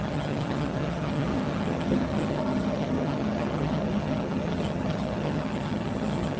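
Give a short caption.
Mark 4 passenger coaches of an InterCity 225 train rolling past as it pulls out, with steady wheel-on-rail noise growing louder as it gathers speed.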